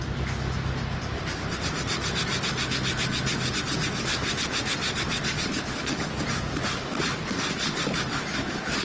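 A hand rubbing shoe leather cream into a leather jacket sleeve: quick, even back-and-forth strokes, about six a second, with a few louder knocks near the end.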